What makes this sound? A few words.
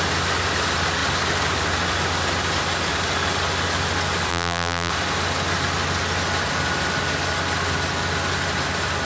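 combine harvester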